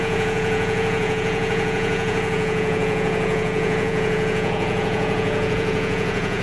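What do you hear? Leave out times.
Two-cylinder piston air compressor and its electric motor running steadily with a constant hum.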